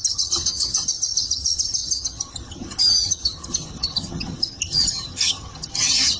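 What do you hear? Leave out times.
Cockatiel chicks begging as a parent feeds them beak to beak.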